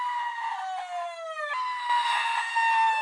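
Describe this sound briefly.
Women wailing loudly in long, drawn-out cries that slide slowly down in pitch.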